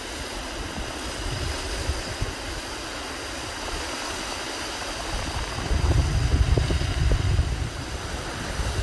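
Sea waves washing over a rocky shore, with wind buffeting the microphone as a low rumble that grows heavier for about two seconds around six seconds in.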